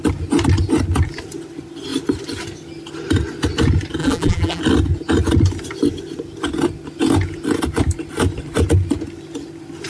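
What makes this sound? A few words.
carving knife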